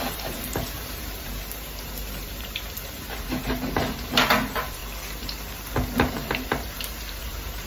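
Zucchini fritters frying in shallow oil in a non-stick pan: a soft, steady sizzle with scattered crackles, a louder crackle about halfway through and a few more pops a couple of seconds later.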